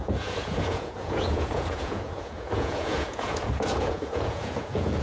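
Fabric rustling and soft irregular knocks as a person settles into a leather armchair, shifting a cushion and a dark garment over his lap.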